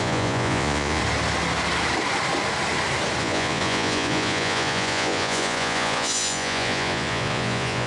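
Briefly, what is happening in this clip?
Diesel engine of a KiHa 35-series railcar running steadily, heard from inside the car.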